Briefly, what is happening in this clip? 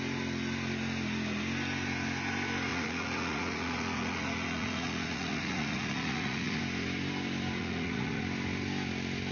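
Mini power tiller's 63 cc four-stroke, air-cooled petrol engine running steadily under load as the tiller is pushed through grassy soil.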